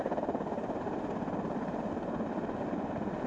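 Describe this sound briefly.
Helicopter rotor and engines running.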